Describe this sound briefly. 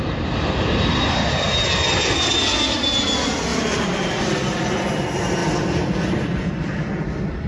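Jet airplane taking off and climbing out.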